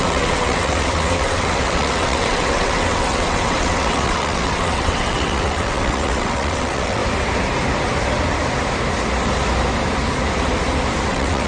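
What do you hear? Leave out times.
A bus running: a steady low rumble of engine and road noise, with no change in pitch.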